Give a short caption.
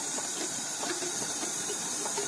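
Palace bottle unscrambler running: a continuous machine noise with a steady hiss and a dense, constant rattle of empty plastic bottles clattering through the machine and onto the conveyor.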